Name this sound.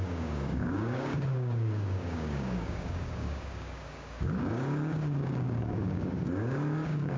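car engine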